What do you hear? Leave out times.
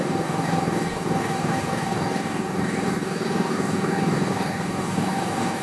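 Cockpit noise of a Sikorsky S-76C+ twin-turbine helicopter in flight: a steady drone of turbines, rotor and gearbox with a high, steady whine running over it.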